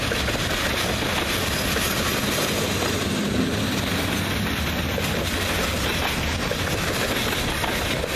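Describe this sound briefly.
Freight cars of a mixed freight train (tank cars, boxcars, covered hoppers) rolling past steadily: the continuous noise of steel wheels running on the rails.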